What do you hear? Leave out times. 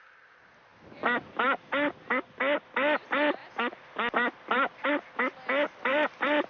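Ducks quacking.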